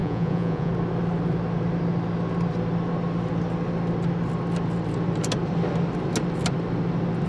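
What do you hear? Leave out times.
Steady low engine-like drone from machinery running nearby.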